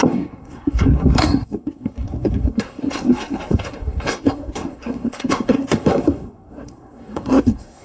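Irregular knocks, clunks and taps of metal tools and suspension parts being handled while the old shock is taken out. There is one sharper clink about a second in.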